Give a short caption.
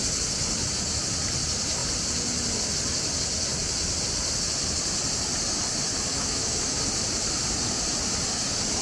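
A steady, high-pitched buzzing chorus of insects over the continuous rush of flowing river water.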